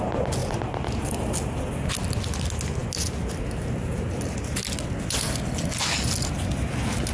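Irregular crackling and crunching of dry leaves, bark mulch and shrub twigs as dogs nose and paw into boxwood bushes, over a steady low rumble.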